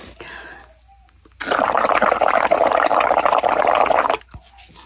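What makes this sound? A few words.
blowing bubbles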